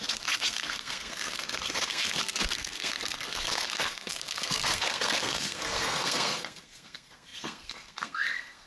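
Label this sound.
rustling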